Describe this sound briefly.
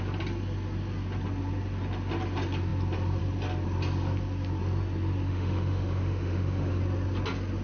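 JCB 3DX backhoe loader's diesel engine running steadily while its backhoe bucket digs through earth and broken concrete, with scattered knocks and scrapes of the bucket against concrete and stone.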